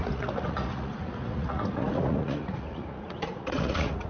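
Bass boat's outboard motor idling with a low steady rumble, with a short cluster of knocks and rattles about three and a half seconds in.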